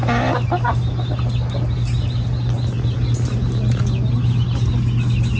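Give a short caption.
Chickens clucking and calling on and off.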